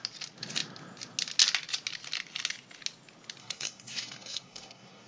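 A small shiny plastic bag being opened and handled, crinkling in quick irregular crackles, with one sharper crackle about one and a half seconds in.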